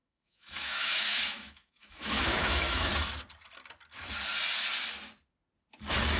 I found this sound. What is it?
Sound effects > Objects / House appliances
Broom - Cleaning a hard wooden floor
Clean a parquet floor with a hard wicker broom. * No background noise. * No reverb nor echo. * Clean sound, close range. Recorded with Iphone or Thomann micro t.bone SC 420.
hardfloor, floor, brush, wood, wicker, sweeping, sweep, loft, witch, dust, wooden, cleaning, clean, broom, wipe, parquet, attic